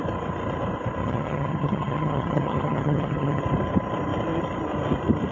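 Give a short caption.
Scooter engine running while riding along, with wind rumbling on the microphone.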